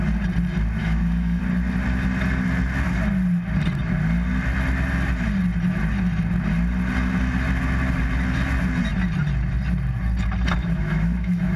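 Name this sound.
UTV engine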